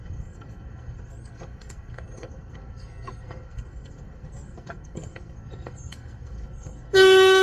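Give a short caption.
Small clicks and taps of a hand screwdriver driving the screws of a zinc anode into a boat's trim tab, over a steady low rumble.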